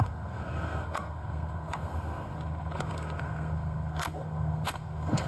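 Mauser C96 'broom handle' pistol being handled and its action worked: six sharp metal clicks spread unevenly over several seconds. A piece of brass has stuck in the pistol.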